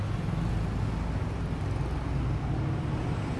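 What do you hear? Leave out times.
City street traffic: a steady rumble of vehicle engines and tyres.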